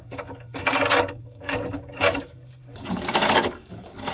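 Steel anchor chain rattling and clanking as it is hauled out of the chain locker by hand, in several separate pulls.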